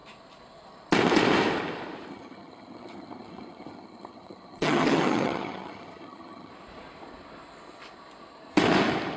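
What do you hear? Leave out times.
Aerial firework shells bursting.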